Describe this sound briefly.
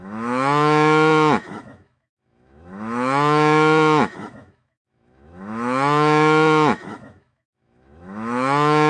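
A cow mooing.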